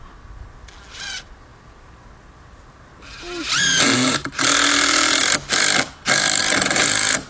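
Cordless drill driving a screw into a wooden board. It gives a short spin-up about a second in, then winds up with a rising whine and runs in three loud bursts, stopping just before the end.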